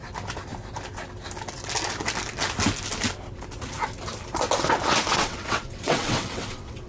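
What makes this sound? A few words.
card pack wrapper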